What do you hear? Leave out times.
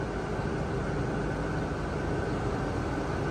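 Alsthom 4152 diesel-electric locomotive pulling a passenger train slowly out of the station, its engine running with a steady drone and a higher whine. It grows louder as the locomotive draws level and passes.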